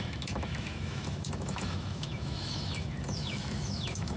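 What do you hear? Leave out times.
Scattered light clicks and scrapes as a hand unscrews a spin-on oil filter.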